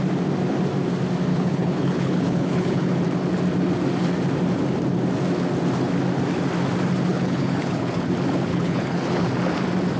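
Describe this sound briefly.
Triple Mercury 350 outboard engines on a center-console-style cuddy boat running steadily at speed, a continuous drone over rushing wake and surf.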